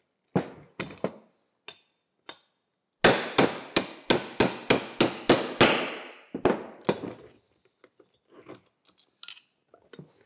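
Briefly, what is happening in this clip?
Hammer striking a steel pin punch to drive out the pin that holds a winch drum to its collar.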